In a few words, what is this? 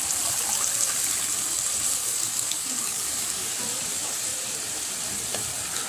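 frying pan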